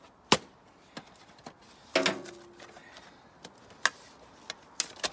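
Scattered sharp clicks and knocks of plastic and sheet metal as plastic pieces are pried off a gas dryer's metal front panel with a screwdriver, about five in all. One knock about two seconds in rings briefly.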